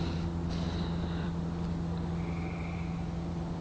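A steady low mechanical hum with a constant pitch, with a faint, brief high tone a little past halfway.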